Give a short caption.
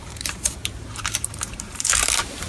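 Protective plastic backing being peeled off the adhesive tape of an LED light strip: small clicks and crinkles.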